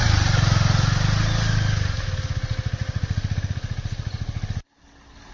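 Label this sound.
motorcycle engine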